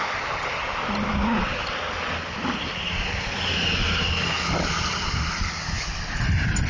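Two dogs play-wrestling, with low rumbling play growls.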